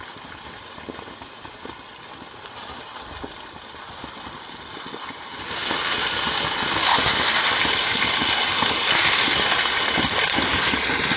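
Freshly lit alcohol stove burning: faint at first with a few light clicks, then a steady, even rushing hiss that grows louder about five and a half seconds in and holds.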